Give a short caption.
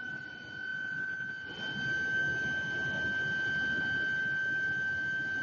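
Steel billet induction heating line running: a steady high-pitched whine from the induction heater, drifting slowly upward in pitch, over a constant mechanical rumble.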